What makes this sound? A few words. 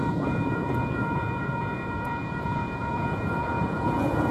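train horn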